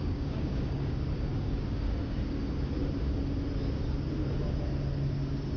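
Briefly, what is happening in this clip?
Steady, loud low rumble of an underground metro station's background noise.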